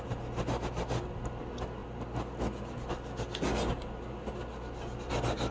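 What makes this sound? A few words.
knife cutting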